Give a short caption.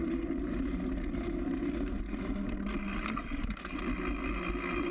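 Mountain bike tyre rolling on pavement heard from a fork-mounted camera: a steady drone over a low rumble.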